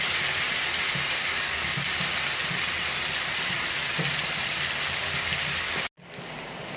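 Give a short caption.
Masala-coated fish pieces sizzling in shallow oil in a frying pan, a steady hiss.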